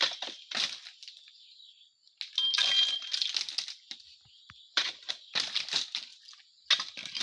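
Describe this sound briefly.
Oil palm pruning chisel (dodos) on a long pole hacking at the frond bases of an oil palm trunk: repeated sharp chops and cracks, often in quick runs, with short pauses between.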